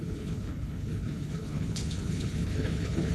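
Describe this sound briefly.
Construction machinery on the sea-wall works, its engine running steadily and growing louder, with a few sharp clicks scattered through.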